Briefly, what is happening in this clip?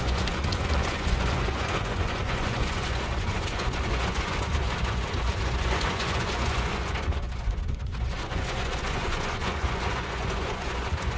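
Heavy rain falling on a moving car's windshield and body, over the low rumble of the car and its tyres on the wet road.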